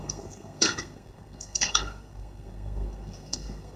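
A few faint clicks and taps from a paintbrush being handled at the canvas over near silence: one about a second in, a small cluster around two seconds, and a last tiny click near the end.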